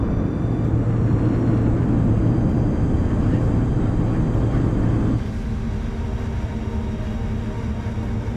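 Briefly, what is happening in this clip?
Light aircraft's engine and propeller drone, heard inside the cabin as a loud, steady noise with a hum.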